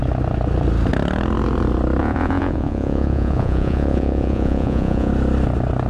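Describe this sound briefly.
ATV (quad) engine running as it is ridden, its pitch rising and falling with the throttle.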